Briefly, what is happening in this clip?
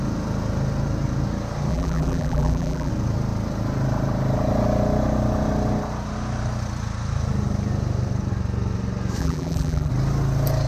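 ATV engine running steadily as the quad rides along a trail, its pitch rising and falling a little with the throttle.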